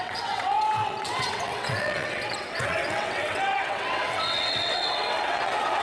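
A basketball bounced on a hardwood gym floor, a few thuds about a second apart, under the voices and shouts of a crowd in the hall. A short, steady high-pitched tone sounds about halfway through.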